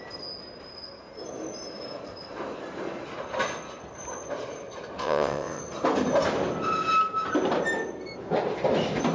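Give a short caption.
Freight cars rolling past close by: steel wheels squeal in thin high tones and clank and rattle over the rail.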